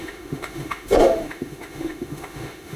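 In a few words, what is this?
bell chime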